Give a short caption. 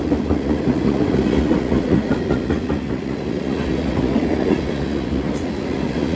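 Freight train of tank cars and covered hoppers rolling past at close range.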